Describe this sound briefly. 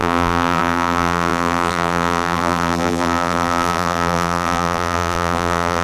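Tram running along the rails through the station.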